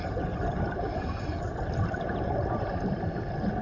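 Steady underwater rumble with gurgling water around a diver during a slow ascent.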